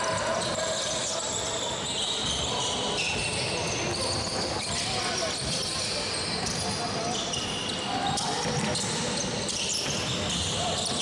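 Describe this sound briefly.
Indoor basketball game: a ball bouncing on the wooden court amid players' and spectators' shouting, echoing in the gym.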